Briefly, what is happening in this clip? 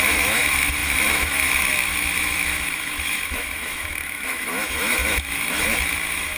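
Dirt bike engine running at race pace, its revs rising and falling as the rider works the throttle through the gears, over heavy wind buffeting on the camera.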